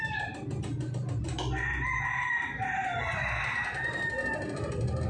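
Roosters crowing, one long drawn-out call after another, with chickens clucking.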